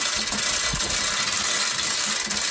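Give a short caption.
An engine running steadily, with the rattle of a chain hoist's hand chain being hauled to lower a generator set.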